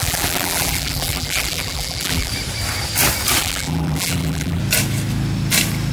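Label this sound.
knocks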